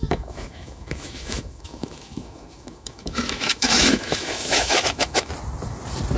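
Red plastic scoop digging into a bin of grain feed, the grain rustling and pattering as a scoopful is lifted, with scattered small clicks. A louder knock comes near the end.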